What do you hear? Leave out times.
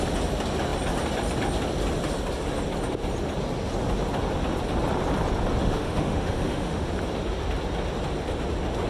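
A 7 train of R188 subway cars running past on the elevated track.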